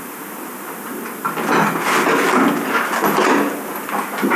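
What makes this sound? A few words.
knocks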